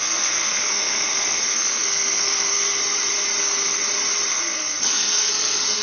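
Electric hand mixer running steadily, its twin spinning beaters whisking two whole eggs in a glass bowl until frothy. The tone shifts slightly near the end.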